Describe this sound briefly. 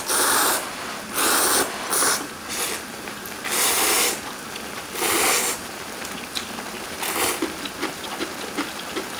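Loud slurping of Shin Ramyun instant noodles, about ten separate slurps in the first two-thirds, with quieter eating noises between them.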